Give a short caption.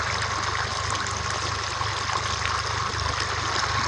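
Water gushing and splashing out of the open end of a hose onto dirt, delivered by a motorcycle-driven water pump under test.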